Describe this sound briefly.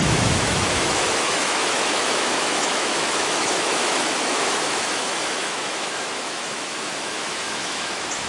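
Steady outdoor hiss of wind.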